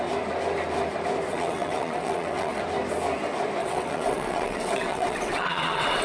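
Water in a bowl of ice water sloshing and splashing briefly, about a second before the end, as a face is dipped in or lifted out. A steady background hum runs underneath.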